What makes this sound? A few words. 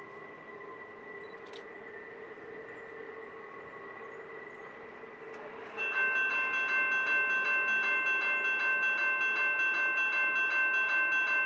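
train horn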